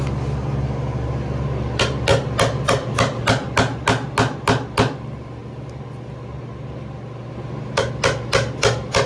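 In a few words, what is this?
chisel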